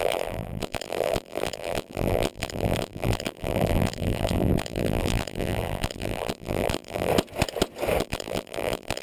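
Rapid semi-automatic gunfire from a handgun and a second, carbine-style gun: dozens of sharp shots at uneven spacing, some in quick pairs and clusters.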